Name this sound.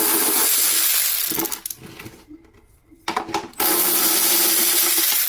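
electric ratchet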